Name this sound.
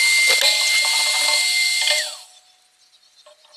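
rotary tool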